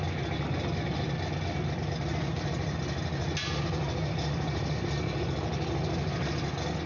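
V8 engine of a Ford Fairmont drag car idling steadily with a deep, even rumble. A brief hiss sounds about three and a half seconds in.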